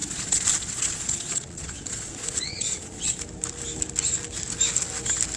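Crinkle-paper shred and a woven bamboo ball rustling and crackling as hands handle them, with many small irregular clicks.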